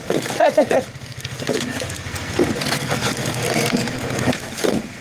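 Bundles of film-wrapped plastic bottles crackling and knocking against each other as they are pushed into place in a boat frame, with a low hum underneath that fades out after about four and a half seconds.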